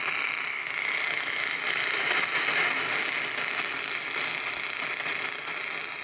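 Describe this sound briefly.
Kenwood TS-590 HF transceiver in LSB on the 40-metre band, receiving an open channel with no signal: steady receiver hiss and band static.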